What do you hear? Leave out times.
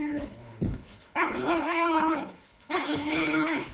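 A Shepsky puppy (German shepherd–husky mix) vocalizing while pestering other dogs.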